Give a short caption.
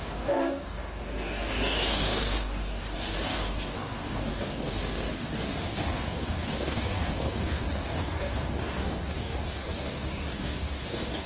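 Triple-headed diesel-electric freight train passing close beneath.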